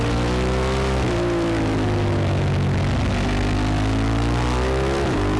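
Ducati 1098's L-twin engine at high revs on a hard ride, its pitch climbing under acceleration and dropping sharply about a second in and again about five seconds in as the throttle is closed or gears change for the bends.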